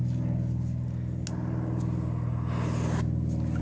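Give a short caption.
A steady low engine hum runs throughout.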